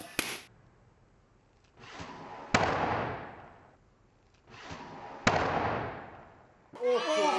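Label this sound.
blowgun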